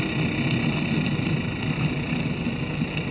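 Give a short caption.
Model train running along the layout track.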